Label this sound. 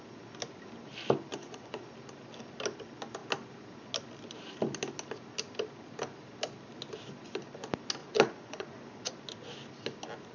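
loom hook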